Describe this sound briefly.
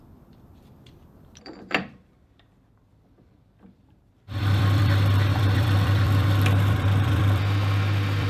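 A metal lathe running steadily, spinning brass stock while a drill in the tailstock drill chuck bores into it: a steady motor hum that starts and stops abruptly.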